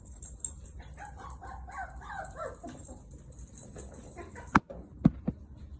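Six-week-old toy poodle puppies whining in high, wavering cries for about two seconds, then three sharp knocks in quick succession near the end.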